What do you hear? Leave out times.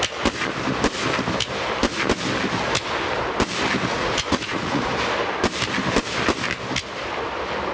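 Professional firework display.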